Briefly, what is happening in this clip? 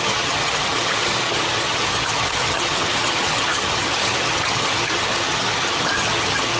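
Close-up mouth sounds of someone chewing soft curry bread: scattered small wet clicks and ticks.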